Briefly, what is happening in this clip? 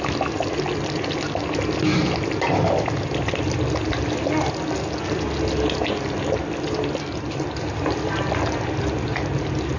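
Whole brinjals and green chillies dropped from a bowl into a metal pot of simmering gravy, with small splashes and clicks.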